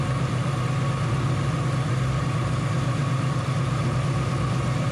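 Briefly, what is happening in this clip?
Supercharged 4.6-litre V8 of a 2003 Mustang SVT Cobra idling steadily, with a constant low hum over a pulsing rumble.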